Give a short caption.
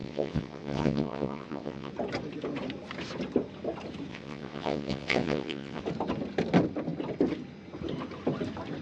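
Water slapping against the hull of a small anchored boat, with irregular knocks and clatter from fishing gear being handled on deck.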